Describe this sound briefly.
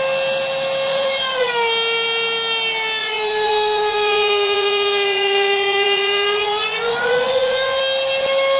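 Makita trim router running at full speed and cutting a finger-pull recess into the edge of a wood door, a high steady whine. Its pitch sags and recovers several times as it is pushed through the cut.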